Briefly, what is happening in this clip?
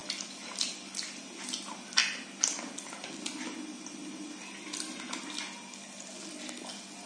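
Close-miked eating sounds: wet chewing and lip-smacking of someone eating soft khichdi and fried fish with the hand, a dense scatter of short mouth clicks, over a steady low hum.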